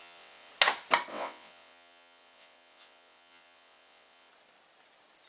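An axe chops into a log about a second in, splitting firewood, with a second crack just after and a brief clatter of wood. A few faint knocks follow.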